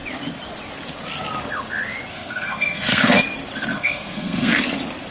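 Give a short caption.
Outdoor ambience: a steady high insect drone with scattered short bird chirps, broken by a few louder rushing bursts.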